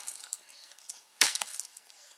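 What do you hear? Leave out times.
Heavy forged felling axe (the 1850 g Марал 2 on a 75 cm handle) chopping into a standing tree trunk.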